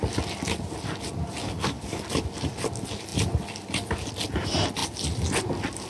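Boiled potatoes being mashed by hand in a large bowl: a quiet, irregular run of soft squishing and crumbling crackles as the fingers squeeze the potato.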